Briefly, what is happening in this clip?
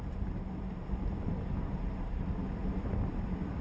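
Wind buffeting the microphone of a bike-mounted GoPro Hero4 Session at about 30 mph: a steady, loud rushing noise heaviest in the lows, mixed with the road noise of road-bike tyres on tarmac.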